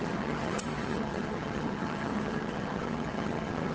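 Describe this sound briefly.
A steady electrical hum with a stack of fixed tones, with a few faint clicks and taps scattered through it.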